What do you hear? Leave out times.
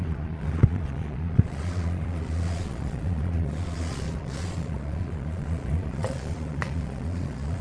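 Otis scenic glass elevator car travelling upward: a steady low hum of the moving car, with a few faint clicks along the way.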